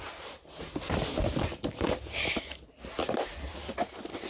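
Handling noise from a package: a string of irregular light knocks and rustles.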